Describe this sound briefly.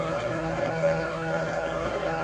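The WITTS generator, a rotating electric generator machine, running steadily under a load of light bulbs: a constant hum and whine made of many steady tones.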